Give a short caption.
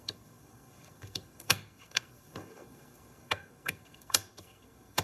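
Irregular small clicks and clacks of 18650 lithium-ion cells being dropped and pressed into their battery holder.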